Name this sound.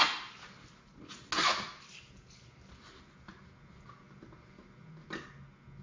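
plastic film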